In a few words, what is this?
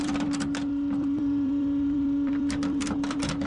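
ratchet strap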